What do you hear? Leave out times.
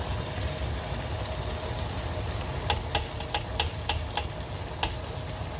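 Sharp taps of a utensil against the pot as part-cooked basmati rice is spooned onto the chicken biriyani masala.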